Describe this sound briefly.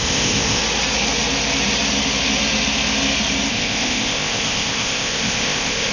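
Pressure washer running steadily, its engine under an even hiss of high-pressure water from a flat surface cleaner spraying block paving.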